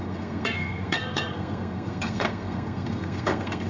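A metal spoon clinking against a stainless-steel bowl about six times, the first few strikes ringing briefly, over a low steady hum.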